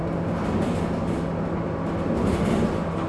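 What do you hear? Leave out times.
Heuliez GX 137 city bus standing with its engine idling: a steady hum with a couple of held low tones.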